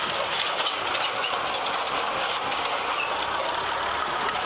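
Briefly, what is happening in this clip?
Road noise from a car driving over a bridge deck: a steady rush of tyres and wind with many small knocks as the tyres pass over bumps and joints in the worn surface.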